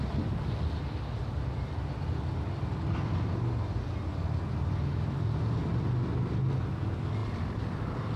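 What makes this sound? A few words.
train horn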